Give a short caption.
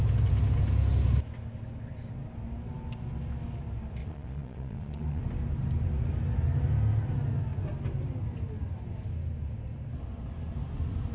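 Highway bus running, heard from inside the cabin: a steady low engine and road rumble with engine and transmission pitch rising and falling as it changes gear on a climbing road.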